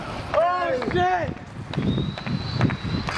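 Voices calling out with drawn-out, rising-and-falling pitch in the first second and a half, then the rolling of kick-scooter wheels over stone paving: a low rumble with sharp ticks and a thin, steady high whine, with wind on the microphone.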